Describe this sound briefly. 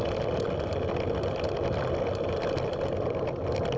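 Steady rumble of a bicycle on the move, heard from a bike-mounted camera.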